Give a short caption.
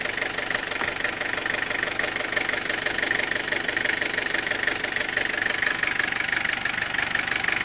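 Toyota Hilux 2.8-litre four-cylinder turbo-diesel idling with a steady high whine.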